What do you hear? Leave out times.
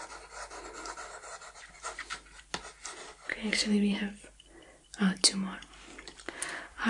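A pen writing on paper, a soft, faint scratching.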